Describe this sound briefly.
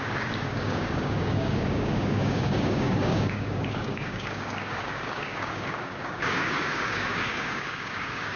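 Audience applauding.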